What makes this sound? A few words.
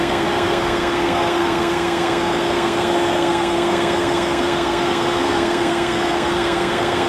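milling machine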